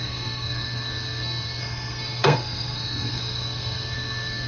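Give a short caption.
Malectrics Arduino spot welder firing weld pulses through handheld probes into nickel strip on cylindrical battery cells.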